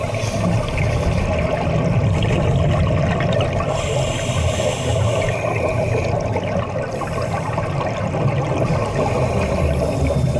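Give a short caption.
Scuba divers' regulator breathing and exhaled bubbles heard underwater: a muffled rumble that swells and fades.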